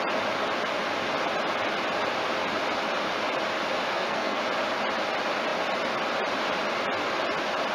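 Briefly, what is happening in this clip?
Steady road and tyre noise with wind rush, heard inside a car cruising at highway speed, about 85 km/h.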